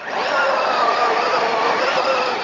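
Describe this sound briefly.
Traxxas E-Maxx electric RC monster trucks driving through swamp mud and water: the electric motors whine, rising and falling with the throttle.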